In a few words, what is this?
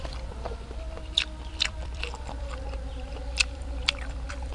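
rooster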